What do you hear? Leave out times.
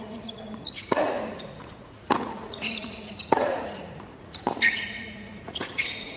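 Tennis rally on a hard court.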